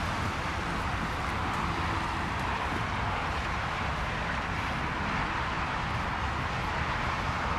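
Steady outdoor background noise of traffic: an even rush and low hum with no single event standing out.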